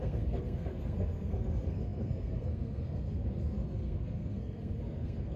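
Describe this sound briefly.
Freight train of covered hopper cars rolling past: a steady low rumble of steel wheels on the rails.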